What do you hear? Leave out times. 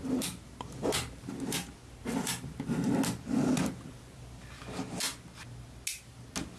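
Small neodymium magnet balls clicking and snapping together as rows are pulled off a block and pressed into place: many sharp clicks in irregular succession.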